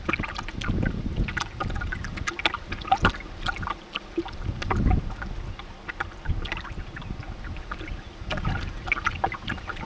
little mics placed amongst the boards of bridge